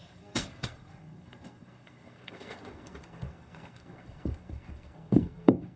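A few short knocks and thumps over quiet room sound: one just under half a second in, then several close together near the end.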